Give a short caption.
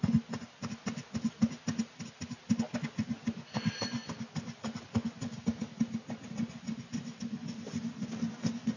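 Thin brush stroked back and forth against a microphone's mesh grille.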